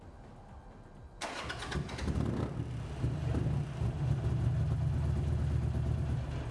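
Motorcycle engine started on its lithium-ion battery: the electric starter fires it about one and a half seconds in, and it then runs steadily before dying away near the end. This is one of a run of repeated starts made to drain the battery.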